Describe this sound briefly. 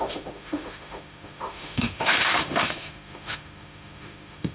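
Handling noise from a camera being lowered and set in place: scattered light knocks and rubbing.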